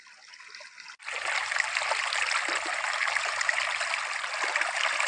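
Shallow stream water trickling and running over rocks, a steady rushing hiss that starts abruptly a little over half a second in and cuts off just before the end.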